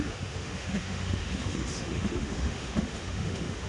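Steady low rumble of wind and ocean surf on an exposed sea cliff, with a woman's brief exclamation at the very start.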